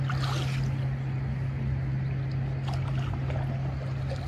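A steady low hum, with water lapping and light splashes around a river raft.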